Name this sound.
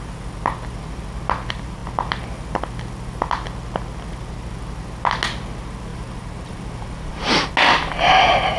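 spool holder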